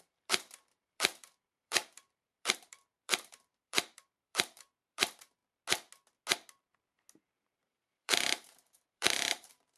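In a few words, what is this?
airsoft gun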